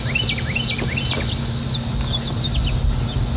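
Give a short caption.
Outdoor ambience: a steady high-pitched insect drone.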